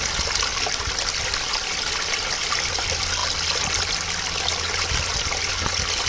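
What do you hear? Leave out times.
A small, shallow stream trickling and babbling steadily as it pours over bedrock, with a single sharp click late on.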